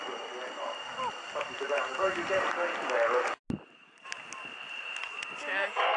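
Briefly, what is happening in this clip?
Fighter jet engines.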